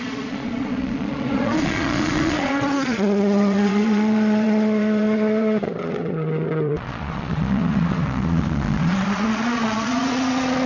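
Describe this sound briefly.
Turbocharged World Rally Car engines, a Toyota Yaris WRC and a Ford Fiesta WRC among them, running flat out on gravel stages. The engine note holds high and drops in steps at each quick gear change, over the hiss of tyres on loose gravel, as one car after another goes by.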